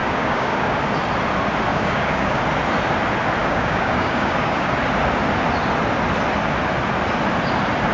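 Steady rushing jet noise from a Hawker 4000 Horizon business jet's Pratt & Whitney PW308A turbofans as it touches down and rolls out along the runway.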